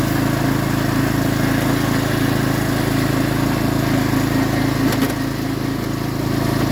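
Cub Cadet XT1 riding mower engine running steadily under way as the mower drives across the lawn, easing off slightly just past halfway.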